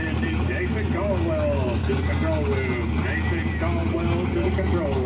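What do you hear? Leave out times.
Drag car engines running at a steady, deep idle, with voices mixed in.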